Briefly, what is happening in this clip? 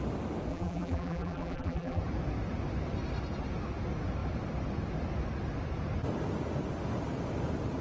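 Fast mountain river rushing over rocks: a loud, steady wash of water noise with no let-up.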